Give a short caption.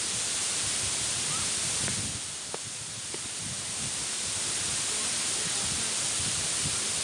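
Mumlava waterfall: water pouring steadily over rock steps into an ice-covered pool, an even rushing roar.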